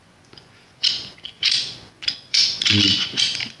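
Metal-on-metal clicks and a scrape as a Stoeger Cougar 9 mm pistol's barrel is fitted back into its slide: single clicks about a second in and a little later, then a louder click with a short scrape about two and a half seconds in.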